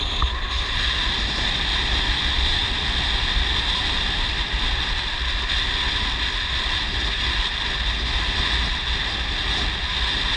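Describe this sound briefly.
Wind buffeting the microphone during a ride along a road, a steady low rumble with an even high-pitched drone above it.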